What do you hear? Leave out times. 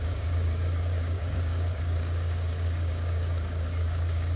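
Audi 2.0 TFSI four-cylinder turbo engine idling steadily on its first run after an aftermarket intake manifold has been fitted.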